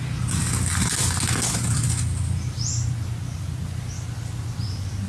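A white-eared brown dove's wings flapping in a quick run of beats lasting about a second and a half, with a few faint, short, high chirps of small birds.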